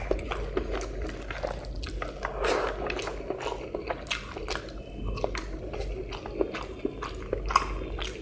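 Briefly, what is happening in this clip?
Close-miked chewing of rice and cauliflower curry eaten by hand, with many short mouth clicks spread throughout.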